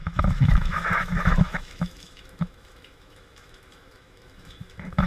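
Water running from a hand-held sprayer hose over a puppy in a stainless-steel grooming tub, with loud bursts and knocks in the first two seconds, then a quieter steady spray.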